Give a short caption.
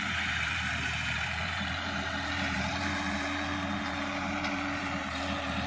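Sonalika DI-50 RX tractor's diesel engine running steadily under load while tilling, growing louder as it comes closer.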